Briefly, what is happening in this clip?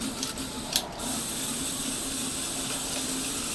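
Electric motors and plastic gears of a LEGO Technic RC car running, a steady whirring hiss broken by scattered sharp clicks and a few short pauses.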